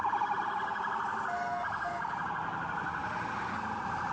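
Emergency vehicle siren sounding a fast warbling yelp, loud and continuous, with a short lower tone breaking in about one and a half seconds in.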